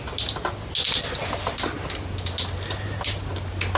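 Split plastic wire loom being worked over a bundle of wires by hand: faint, irregular small clicks and crackles of the plastic tubing, with sharper clicks about a second in and near the end.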